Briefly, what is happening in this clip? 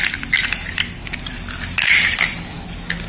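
Large plastic building blocks clattering and clicking against each other as they are picked through and fitted together, in irregular short knocks.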